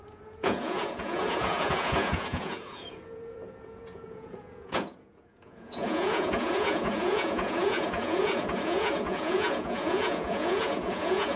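Cub Cadet MTD lawn tractor engine cranked over by its electric starter in two tries: a short one about half a second in, then after a click and a pause, a longer one from about five and a half seconds in, turning over in an even beat of roughly two a second without catching. The engine only fires a little; the owner suspects old gas or something else in the carburetor.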